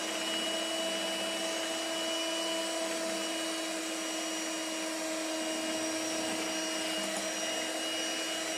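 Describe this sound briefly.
Electric hand mixer with twin wire beaters running steadily in a glass bowl of egg and sugar cake batter.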